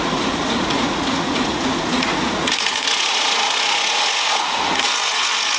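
A hand-held power tool whirring steadily, with its sound changing abruptly about two and a half seconds in and again a couple of seconds later.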